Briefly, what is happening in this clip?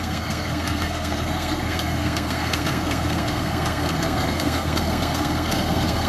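Tractor diesel engine running steadily while powering a front-mounted reaper binder cutting and binding wheat.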